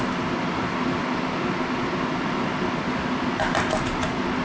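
Steady fan-like room hum, broken about three and a half seconds in by a quick run of four or five small sharp clicks and taps from tools and parts being handled while soldering a small drone.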